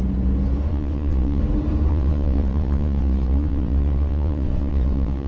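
Dump truck's diesel engine running steadily while driving, heard from inside the cab as a deep drone with a held hum, and one brief click near the end.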